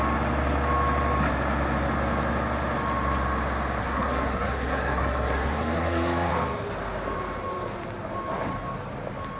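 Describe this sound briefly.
Galion 850 motor grader's engine running and changing speed several times as it moves, with its backup alarm beeping at a steady rate.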